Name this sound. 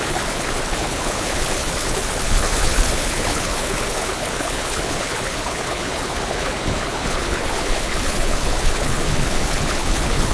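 river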